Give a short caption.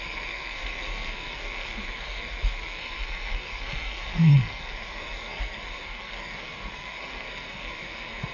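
Spring water rushing and splashing steadily down a cascade of mossy boulders.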